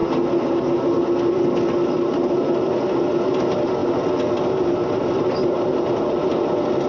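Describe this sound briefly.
7 1/4 inch gauge miniature mining locomotive running along the track, heard from its cab: a steady drive hum and whine over the rumble and rattle of the wheels on the rails.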